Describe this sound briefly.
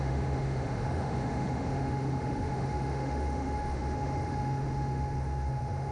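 Cockpit sound of a CT-156 Harvard II trainer in flight: the steady drone of its turboprop engine and propeller, a constant whine held above it, and rushing air noise.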